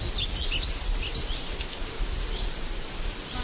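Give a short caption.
A flying insect buzzing close by, the buzz swelling and fading several times, with short high chirps scattered around it.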